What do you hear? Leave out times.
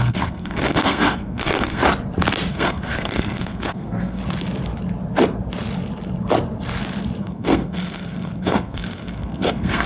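Fluffy butter slime being squished, stretched and pressed by hand: irregular sizzling crackles and small bubble pops as air pockets in the slime burst, coming in uneven clusters.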